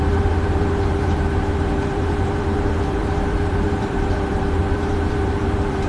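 Steady low background hum with a few faint steady tones above it, unchanging throughout: room or equipment noise with no distinct event.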